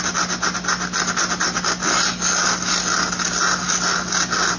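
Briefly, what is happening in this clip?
Fingernails tapping rapidly on a coconut.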